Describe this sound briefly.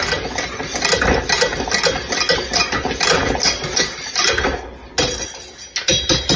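Wire whisk stirring fast in a small metal saucepan of boiling, thickening mixture, its wires ticking quickly and steadily against the pan.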